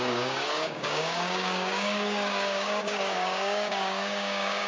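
GAZ-69's UMZ-4216 four-cylinder petrol engine revving hard under load as the off-roader climbs through deep mud. Its pitch rises over the first two seconds, then holds high and steady over a hiss.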